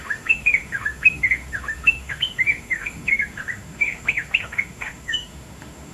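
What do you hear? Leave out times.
A caged yellow-vented bulbul (trucukan) singing in long runs of rapid, chattering notes, in several bursts with short pauses between.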